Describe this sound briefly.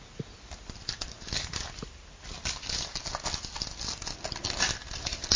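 Foil wrapper of a 2018 Donruss Baseball card pack being torn open and crinkled.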